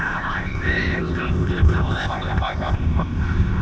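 Players' shouts and calls on an outdoor cricket field, picked up by a helmet-mounted camera microphone over low wind rumble and a steady hum. A loud falling shout trails off at the start, and a single sharp knock comes about three seconds in.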